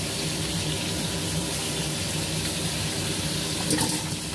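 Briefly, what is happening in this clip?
Fish frying in hot oil in a pan, a steady sizzle, over the steady hum of a kitchen range hood fan.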